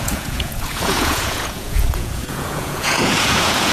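Beach wind buffeting the phone's microphone over the wash of surf, with a short thump about halfway through and a louder rush of hiss in the last second.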